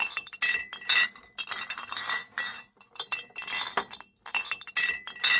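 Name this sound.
metal clinks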